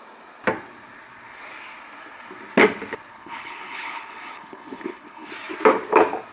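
Glass food containers with plastic lids knocking against the counter and each other as they are packed into a canvas tote bag, with the bag's fabric rustling. There are a few sharp knocks: one about half a second in, a loud one about two and a half seconds in, and three in quick succession near the end.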